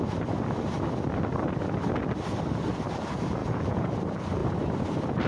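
Wind buffeting the microphone over the steady running noise of a passenger train, heard from the open doorway of a moving coach.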